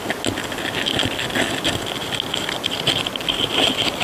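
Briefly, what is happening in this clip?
Close-miked karakane hana-kamikiri flower longhorn beetles mating.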